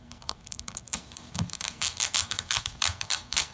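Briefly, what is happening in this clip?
Fingernails picking at and peeling the sticker seal off the wrapping of an LOL Surprise ball.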